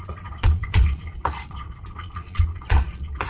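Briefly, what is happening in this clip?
Knife chopping on a cutting board: runs of sharp, irregular strokes with short pauses between them.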